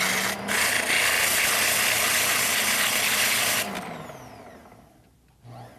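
Sandpaper rasping against a cork ring handle spinning on a rod wrapper, a loud steady hiss over the motor's hum. About three and a half seconds in, the sanding stops and the motor winds down, its hum falling in pitch and fading.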